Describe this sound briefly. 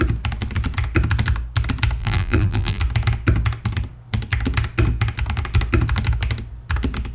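Fast typing on a mechanical keyboard with Feker Holy Panda tactile switches, a dense run of key clacks, first stock and later lubed switches.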